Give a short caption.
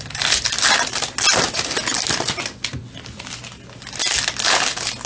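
Foil trading-card pack wrappers being torn open and crinkled by gloved hands, in several bursts of rustling with short quiet gaps between them.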